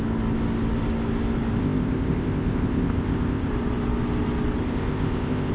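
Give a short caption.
Yamaha WR250R's 250 cc single-cylinder four-stroke engine running at road speed, heard through a helmet-mounted mic with steady wind rush.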